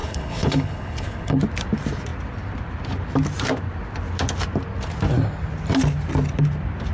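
Irregular knocks, clicks and scrapes of a 2006 Chevy Cobalt's hard plastic air intake duct and rubber boot being wiggled and pulled loose from the engine.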